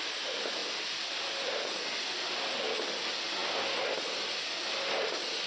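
Automatic nitrogen-flush snack chip packaging machine (vertical bagger under a multihead weigher) running: a steady hiss with a repeating machine cycle a little over once a second.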